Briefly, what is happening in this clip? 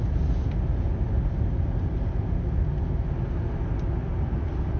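Steady low rumble of a car driving, heard from inside the cabin: engine and road noise.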